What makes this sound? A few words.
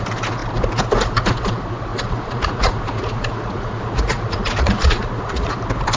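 computer keyboard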